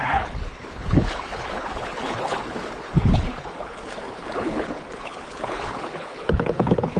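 River water rushing and splashing around a moving kayak, with a couple of low thumps.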